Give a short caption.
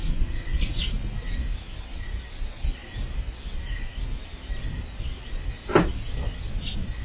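Dense high chirping of small creatures at night: many short, falling chirps overlapping one another, over a faint steady high tone and a low rumble.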